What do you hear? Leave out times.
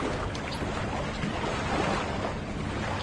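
Outdoor ambience on the water: wind buffeting the microphone and the wash of waves, with a low, steady hum underneath.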